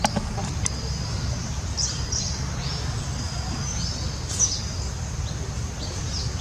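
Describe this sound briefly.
Outdoor woodland ambience: a steady high-pitched buzzing, typical of insects, over a low rumble.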